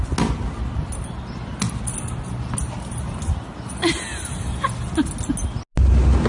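A few sharp, widely spaced taps of a ball bouncing on pavement, with a few short high yips from a small dog near the end.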